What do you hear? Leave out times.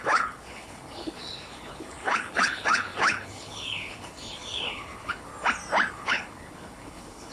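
Grey squirrel barking.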